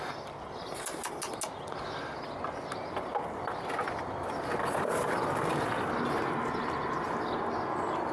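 A cat chewing and tugging at a plant stem: a quick run of four sharp clicks about a second in, a few single clicks a couple of seconds later, then a soft rustling from about halfway through.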